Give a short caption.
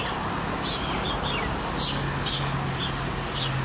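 Birds chirping.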